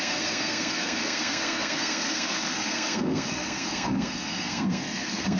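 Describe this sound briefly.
Ivatt Class 2MT 2-6-2T steam tank engine hissing steam as it stands.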